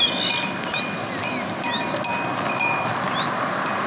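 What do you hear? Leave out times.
A small bell on a browsing Boer goat clinking irregularly, sometimes several strikes in quick succession, as the goat moves while feeding.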